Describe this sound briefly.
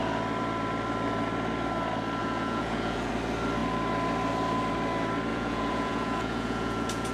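Compact diesel tractors and a PTO-driven wood chipper running steadily, a high whine held over the engine sound.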